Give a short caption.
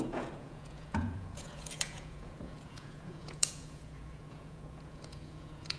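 Small handling noises at a wooden lectern: a few soft knocks and scattered sharp clicks as papers are handled and arranged, over a steady low hum.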